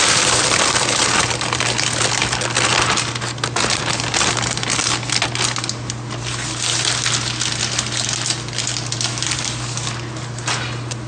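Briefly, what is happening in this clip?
Plastic bags of mini marshmallows crinkling and crackling as they are shaken out into a large pot, the marshmallows dropping in. The crackles come irregularly.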